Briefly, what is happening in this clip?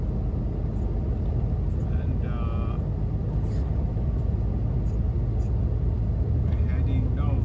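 Steady low engine and road rumble inside a moving vehicle's cab, heard while driving on a motorway. A voice talks on and off over it.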